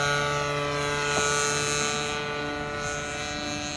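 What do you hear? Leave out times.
O.S. Max glow engine of a Seagull Extra 300S RC aerobatic plane opening up for takeoff.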